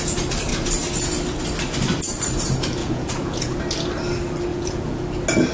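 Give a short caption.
Forks clinking and scraping against dinner plates while two people eat, in scattered irregular clicks over a faint steady hum.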